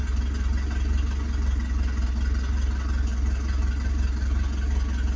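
Mercury boat engine idling steadily in neutral at about 800 rpm, shortly after being started.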